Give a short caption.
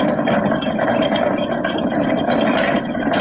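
Zaguri, a hand-cranked thread reeler with a cast-iron gear wheel, turning steadily as thread winds onto its wooden reel: a faint, continuous mechanical running sound with scattered light clicks.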